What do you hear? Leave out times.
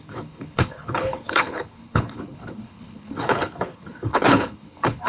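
Plastic Lego bricks clicking as they are handled and pressed together: a series of irregular sharp clicks.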